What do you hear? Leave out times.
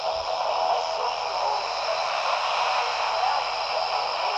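A Zastone ZT-2R+ handheld transceiver receiving an AM broadcast through its small speaker: steady, loud static hiss with faint program audio underneath.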